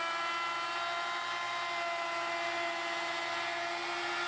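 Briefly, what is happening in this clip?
Router motor whining steadily as the bit cuts a raised-panel profile into MDF, its pitch wavering slightly under load. A dust-extraction vacuum runs through the hose on the router's base.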